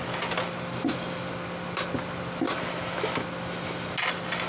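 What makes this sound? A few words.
handling noise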